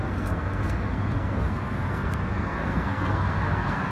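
Steady outdoor city traffic noise: an even rumble of road traffic with no single vehicle standing out.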